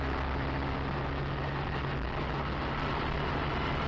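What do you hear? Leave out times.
Light-rail train running along the track, heard from inside the front cab: a loud, steady rumble with a low hum and faint motor tones.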